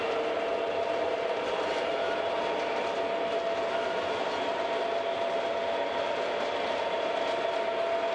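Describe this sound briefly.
MTH O gauge model diesel locomotive running, its onboard diesel engine sound playing as a steady hum of several held tones, with the freight cars rolling on the track.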